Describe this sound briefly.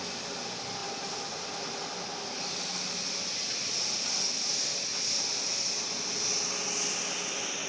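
Column-and-boom welding manipulator running, its carriage and boom travelling on the column and rail. The drive gives a steady high whine with a few clunks and short squeals.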